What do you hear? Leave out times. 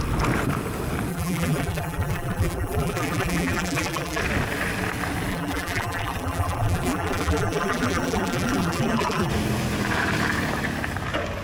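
Mountain bike rolling fast down a gravel trail, with wind buffeting the microphone and tyre noise over loose surface, broken by a few sharp knocks and rattles from the bike over bumps.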